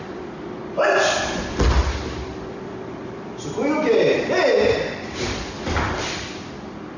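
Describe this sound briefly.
Bare feet thudding and stamping on dojo mats.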